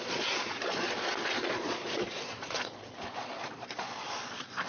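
A tightly rolled diamond-painting canvas and its printed protective sheet being unrolled and smoothed flat by hand, giving irregular rustling with a few sharper crackles.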